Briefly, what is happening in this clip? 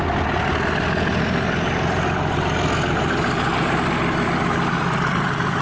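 Class 37 diesel-electric locomotive passing close by, its English Electric twelve-cylinder engine running with a steady low note while wheels rumble and clatter on the rails.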